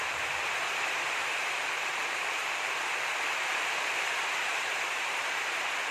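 A steady, even hiss of noise, like rain or rushing water, with no other events.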